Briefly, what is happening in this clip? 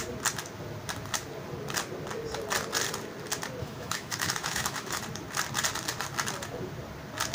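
MF3RS stickerless 3x3 speed cube being turned fast through a solve: rapid bursts of plastic clicking and clattering with short pauses between them.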